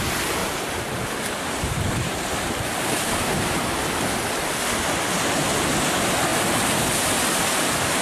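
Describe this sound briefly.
Choppy sea waves washing and splashing against shoreline rocks, with wind buffeting the microphone in irregular low gusts.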